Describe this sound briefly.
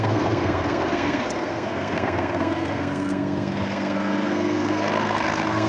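AH-64 Apache attack helicopter flying low overhead, its main rotor and twin turboshaft engines loud and continuous. The sound shifts and sweeps in pitch as the helicopter passes and turns.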